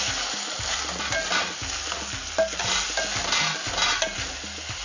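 Matumbo (tripe) and green peppers frying and sizzling in a pot, with short scrapes and knocks in the pot.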